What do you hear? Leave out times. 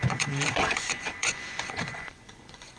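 A metal digging tool tapping and scraping against stones and gritty wet mud, with scattered sharp clicks.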